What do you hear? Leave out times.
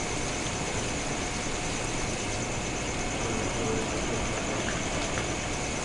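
Steady room tone: an even hiss with a low hum underneath, unchanging throughout.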